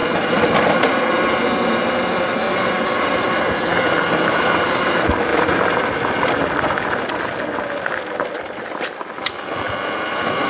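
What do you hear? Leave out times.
Talaria electric dirt bike's motor and drivetrain whining while riding, its pitch sliding up and down as the bike speeds up and slows, with wind hiss over the microphone.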